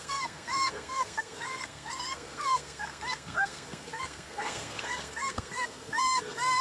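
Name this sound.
puppy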